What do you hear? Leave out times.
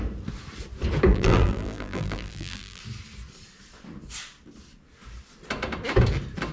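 Irregular thumps, knocks and scraping as a full-width bench seat from a 1988–98 Chevrolet pickup is wrestled into a 1948 Chevrolet pickup's cab, bumping against the cab floor and the old seat mounting plates. The seat is awkward for one person to handle.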